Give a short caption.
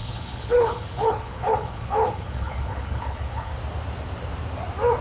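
A dog barking.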